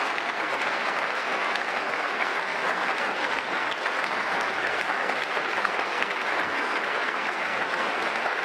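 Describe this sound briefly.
A large audience applauding steadily for a long stretch.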